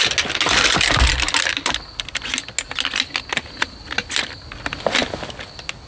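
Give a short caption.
Nylon fabric rustling and scraping as a folding camp chair's seat is worked onto its metal frame.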